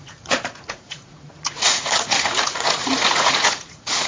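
Plastic snack packaging crinkling as it is handled, a dense run of crackling that starts a little under two seconds in and stops just before the end, after a couple of faint clicks.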